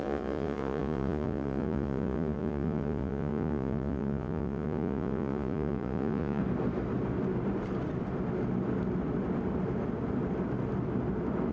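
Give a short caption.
Car engine and tyre noise heard from inside the cabin while driving, a steady drone.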